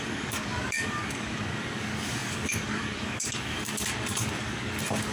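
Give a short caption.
Scattered light clicks and clinks of a glass lampshade, its wiring and LED board being handled, over a steady low hum.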